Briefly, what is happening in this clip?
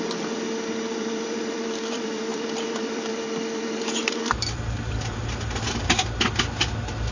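Metallic clicking and clinking of a torque wrench and socket working the head-stud nuts on a Duramax diesel cylinder head.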